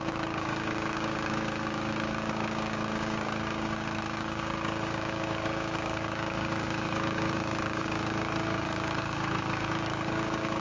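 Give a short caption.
Partner P145107H lawn tractor running steadily while mowing, its engine drone carrying a strong low hum.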